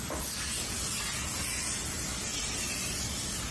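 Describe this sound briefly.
Steam iron hissing steadily, surging in repeated bursts of steam as it is worked over tent fabric, with a few sharp taps.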